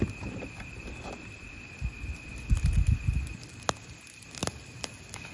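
Hot charcoal crackling with a few sharp pops under a wire grill basket of mackerel, with a dull low thump from the basket being handled about three seconds in. A steady high insect trill runs underneath.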